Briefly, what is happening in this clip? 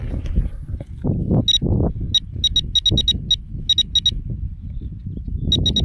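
Metal detector beeping over a target that reads 86 near the surface, in short high beeps: single beeps.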